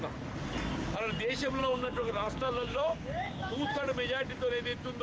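A man speaking continuously in a loud, steady voice, with a low rumble of street traffic beneath that swells briefly about half a second in.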